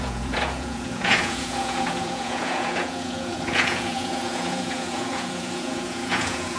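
Mussels sizzling in hot olive oil and garlic in an aluminium frying pan, a steady hiss broken by a few sharp clacks of shells as more mussels are dropped in.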